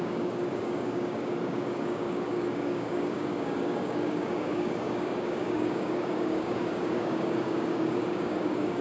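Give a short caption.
Steady drone of an underground railway station with a train standing down the track.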